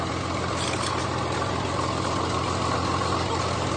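An engine idling steadily, a constant low hum that does not change.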